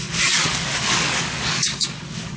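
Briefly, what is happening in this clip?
A window being opened by hand: rubbing and scraping as the frame moves.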